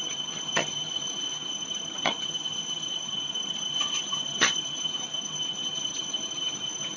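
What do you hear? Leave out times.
A steady high-pitched whine, with a few light clicks and taps of metal plates on a wooden table as food is eaten by hand.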